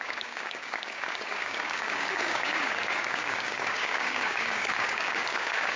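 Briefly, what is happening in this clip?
Audience applauding.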